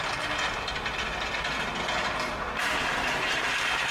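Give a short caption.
Small engine of a riding lawn tractor starting and running.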